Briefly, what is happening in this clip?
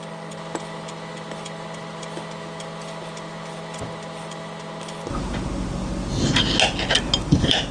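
Kitchen knife clicking and knocking against a ceramic plate as a kiwi is sliced, a string of sharp separate taps.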